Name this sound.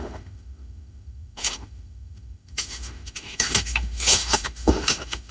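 knife cutting paper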